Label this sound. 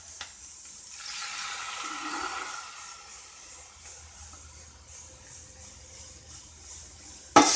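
pouring water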